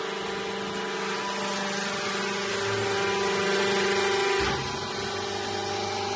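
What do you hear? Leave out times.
Vertical hydraulic baler's electric motor and hydraulic pump running with a steady hum.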